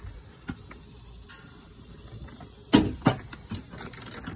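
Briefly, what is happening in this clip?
Handling noise from a phone being moved and lowered: scattered clicks and rubbing.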